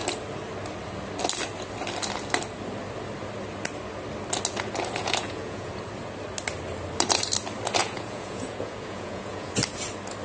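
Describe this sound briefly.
Slate pencils clicking and clattering against one another as they are handled and shifted in a bowl.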